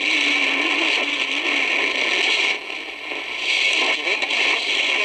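Lowe HF-225 Europa shortwave receiver tuned across the 31 m broadcast band between stations: loud static and hiss from its speaker, with a low wavering tone running under it and a brief dip about two and a half seconds in.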